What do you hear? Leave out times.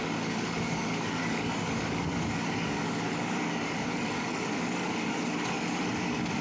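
JCB backhoe loader's diesel engine running steadily, its pitch even throughout.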